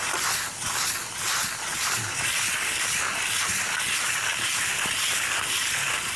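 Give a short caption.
Steel float scraping across a fresh cement plaster finishing coat in a steady run of short strokes, smoothing the surface.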